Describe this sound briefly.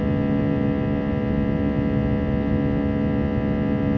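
Airbus A320 jet engines heard from inside the passenger cabin during the climb: a loud, steady drone with a low hum and several steady tones layered above it.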